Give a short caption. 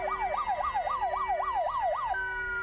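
Several fire engines' sirens sounding at once.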